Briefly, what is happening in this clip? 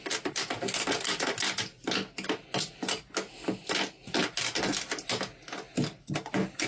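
Foamy, bubbly slime being stirred and pressed with a metal ladle: a dense run of sticky wet clicks and pops.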